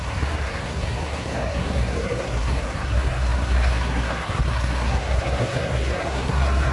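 Fountain jets spraying and splashing into a shallow basin: a steady hiss of falling water. A faint tone in the background slides slowly down and back up twice.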